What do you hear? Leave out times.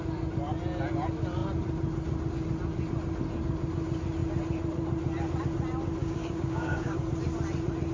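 A small boat engine idling close by: a steady, fast-firing drone with a strong steady hum.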